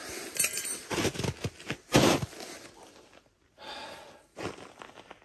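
Footsteps crunching on snow, growing fainter as the walker moves away, with a light clink near the start.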